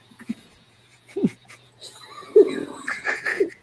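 A man laughing in a played-back video clip. After faint clicks it starts softly about halfway in and grows louder near the end.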